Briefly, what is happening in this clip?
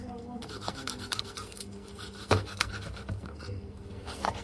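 Knife slicing through raw chicken breast on a wooden cutting board: the blade rubbing through the meat, with scattered sharp knocks as it hits the board. A steady low hum runs underneath.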